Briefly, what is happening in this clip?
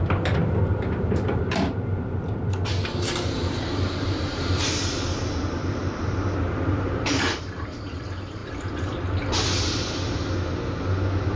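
Steady low rumble and hum of a Metro-North M7 electric railcar, heard inside its small restroom.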